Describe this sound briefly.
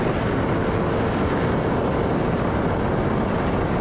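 Motorcycle riding at a steady speed: the engine's faint steady hum sits under loud, even wind and road noise on the microphone.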